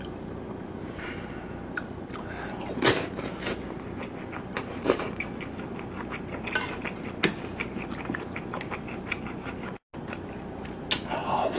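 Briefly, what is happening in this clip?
Close-miked eating.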